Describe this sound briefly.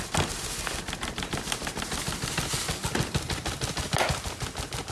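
Flour being poured from a paper flour bag into a stainless steel mixing bowl: faint rapid ticking and rustling throughout.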